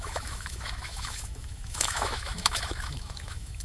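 Hands sloshing and splashing in shallow muddy water, with a louder splash about two seconds in and a sharp click shortly after.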